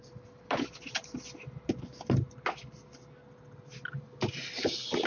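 Books being handled in a cardboard shipping box: a series of light knocks and taps as large comic albums are lifted and set down, with a brief rustle near the end.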